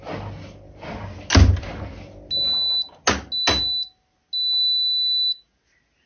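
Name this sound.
washing machine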